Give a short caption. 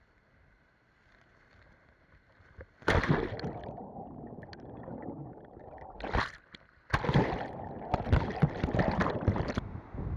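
Whitewater rapids heard from a camera mounted on a kayak's bow.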